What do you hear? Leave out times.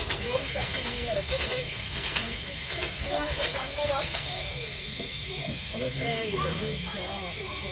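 Water from a push-button faucet running over a hand and splashing into a stainless steel sink.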